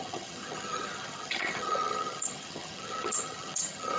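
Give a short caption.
A kangaroo rat stuck in a wall socket.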